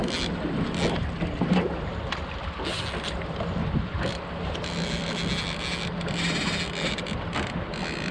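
Wind buffeting the microphone over a steady low hum from the boat's outboard motor, with a few scattered sharp knocks.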